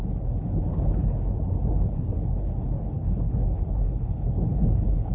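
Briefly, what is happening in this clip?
Steady low rumble of road and engine noise from a car driving along a street, heard from inside the car.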